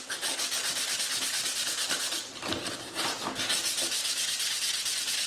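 180-grit sandpaper rubbed by hand in rapid back-and-forth strokes over the edge of pink foam board, with a short break about two and a half seconds in. It is taking off the rough surface left by cutting the foam with a hacksaw blade.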